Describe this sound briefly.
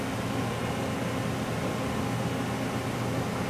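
Powered-up Mori Seiki MH-50 CNC horizontal machining center running, a steady hum and hiss.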